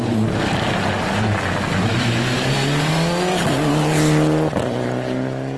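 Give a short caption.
Rally cars at full throttle on a tarmac stage, engines revving hard, the pitch climbing through the gears and falling away on lifts and braking, with some tyre noise.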